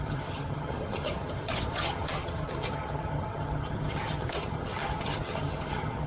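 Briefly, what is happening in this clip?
Loose paper banknotes handled in gloved hands.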